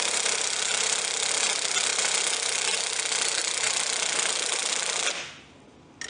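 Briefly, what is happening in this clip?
Cordless impact driver running continuously, backing off the threaded rods of a coil-spring compressor to decompress the spring on a motorcycle rear shock.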